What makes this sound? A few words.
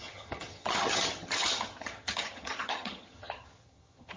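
footsteps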